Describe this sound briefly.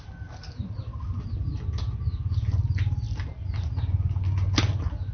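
A plastic-wrapped pack of small milk cartons being handled and pulled apart: scattered clicks and crinkling rustles over a steady low hum.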